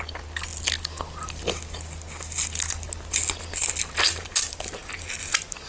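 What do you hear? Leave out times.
Close-miked chewing and biting while eating chicken and rice: irregular wet smacks and clicks.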